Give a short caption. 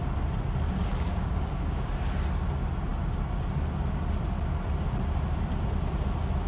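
Steady running drone of a 1958 Chevrolet Biscayne's 283 V8 and its tyres on the road at cruising speed, heard inside the cabin, deep and even throughout.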